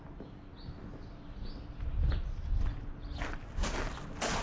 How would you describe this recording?
Escaping all the people and noise, go for a walk by yourself and enjoy the voice of the nature and of cause: new beers being delivered!